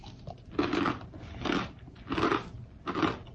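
A mouthful of toasted corn kernels (corn nuts) being chewed, with about five crunches at an even pace, roughly one every two-thirds of a second, starting about half a second in.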